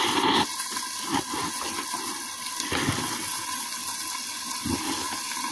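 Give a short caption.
Greens, onions and coconut milk simmering and sizzling under a glass lid in a frying pan on a gas stove: a steady bubbling hiss.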